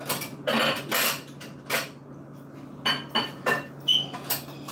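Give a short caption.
Dishes and bowls clattering and clinking as they are handled and taken out of a kitchen cupboard. The sharp clinks come in three bursts, with brief pauses between them.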